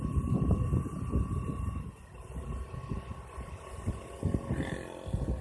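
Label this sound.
wind noise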